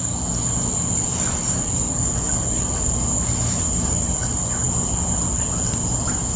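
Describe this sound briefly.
Evening chorus of crickets: a continuous high-pitched trill that holds steady, over a low steady hum.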